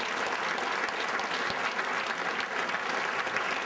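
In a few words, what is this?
applause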